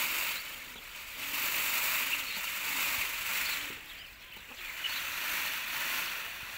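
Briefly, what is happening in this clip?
A few faint bird chirps.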